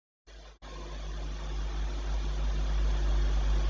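The sound cuts out to dead silence for about half a second, then a steady rushing background noise with a low hum comes in. It swells steadily louder over the next three seconds. This is typical of the room and sound-system noise being turned up by automatic gain during a pause in the speech.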